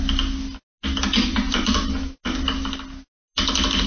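Computer keyboard keys clicking in short bursts of typing. The sound cuts out completely between bursts, and a faint steady hum runs under the clicks.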